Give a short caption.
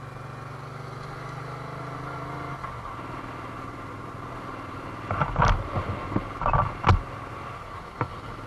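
Moto Guzzi V35's air-cooled transverse V-twin running steadily on the move, heard from the bike.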